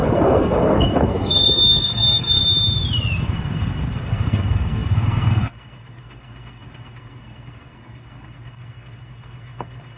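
Street traffic noise, vehicles running past, with a high steady tone held for about a second and a half that slides downward as it stops. About five and a half seconds in it cuts off suddenly to quiet room tone with a low steady hum.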